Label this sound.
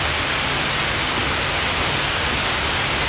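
background noise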